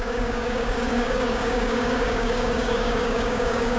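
Honeybee buzzing: a loud, steady drone of beating wings.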